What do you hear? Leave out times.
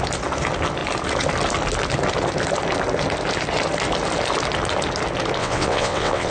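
Tomato-based chicken stew bubbling at a simmer in an open pot.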